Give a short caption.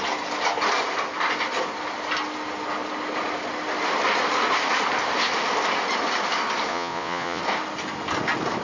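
A Volvo excavator's grapple tearing down steel roof framing and sheet metal: metal scraping and clattering with many knocks and crashes of falling steel.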